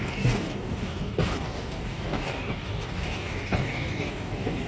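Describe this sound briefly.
British Rail Class 50 diesel locomotive 50042 pulling away at close range.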